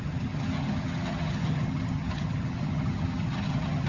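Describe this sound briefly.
Truck-mounted leaf vacuum running steadily, sucking a curbside leaf pile up through its large hose: a continuous low drone with a faint steady whine above it.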